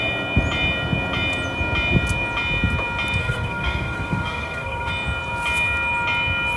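Railroad crossing warning bell ringing in a steady repeating pattern, about one and a half rings a second, over a low rumble.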